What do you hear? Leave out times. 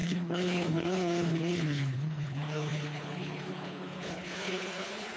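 Suzuki Swift rally car's engine revved hard through tight corners, its pitch climbing and dropping again and again as the driver accelerates, lifts and changes gear, with tyres squealing on the tarmac.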